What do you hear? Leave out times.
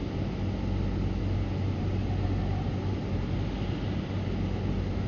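Powder-coating line machinery running: a steady drone with a low hum.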